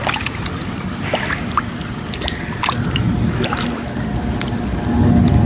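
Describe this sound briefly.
Kayak paddling: faint water sloshing and drips from the paddle, with scattered light clicks and taps.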